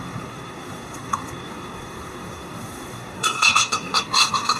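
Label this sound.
metal clink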